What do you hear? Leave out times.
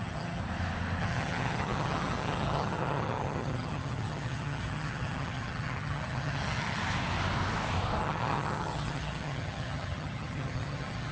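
Spray helicopter with a two-bladed main rotor flying low spraying passes.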